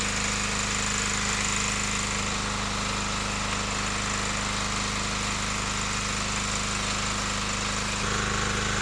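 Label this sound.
engine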